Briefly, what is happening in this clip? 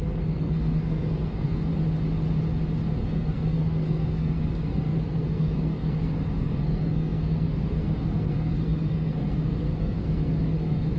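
Steady cabin drone of an Airbus A320 taxiing with its jet engines at low thrust: a constant low hum over a rumble that neither rises nor falls.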